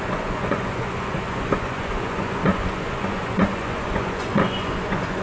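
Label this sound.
spoon stirring pot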